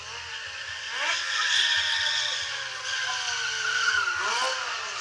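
Stunt motorcycle engine revving hard, its pitch rising and falling several times, with a sharp rev-up near the end.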